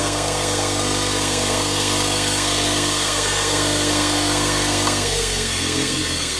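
An 8-inch bench grinder running with a wire wheel fitted, a steady motor hum with a ringing whine on top. The owner believes the wire wheel, with poor clamping and poor balance, makes it wobble and vibrate badly. About four and a half seconds in, the hum changes pitch.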